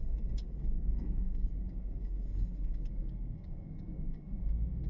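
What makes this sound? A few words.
car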